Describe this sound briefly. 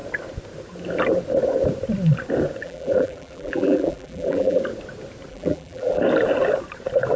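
Muffled underwater water noise from an action camera moving through shallow sea.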